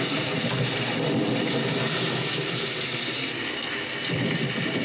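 Storm rain in a film soundtrack, a steady downpour pattering on window panes, heard through a TV's speaker. One sharp crack comes about a second in.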